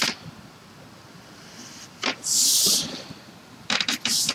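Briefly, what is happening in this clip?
Soft rustling of drawing paper and a hand sliding across it while inking, in a few brief bursts.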